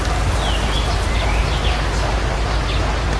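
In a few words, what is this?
frying food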